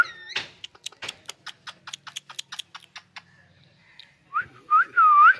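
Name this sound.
whistling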